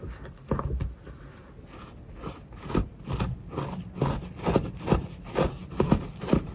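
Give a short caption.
Soft, wet crackling and scrunching as fingers pull apart the soaked, matted fur of a Scruff-a-Luvs surprise plush.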